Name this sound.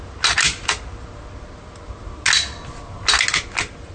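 airsoft pistol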